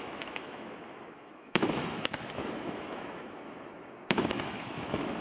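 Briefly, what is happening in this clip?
A 36-shot, 1.5-inch consumer firework cake firing its shells in sequence.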